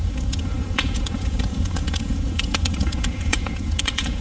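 Campfire crackling with scattered sharp pops, the loudest about a second in and a quick cluster near the end, over a low steady rumble.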